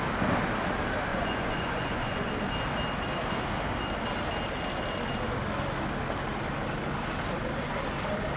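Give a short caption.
Steady street traffic: cars and vans driving past at low speed.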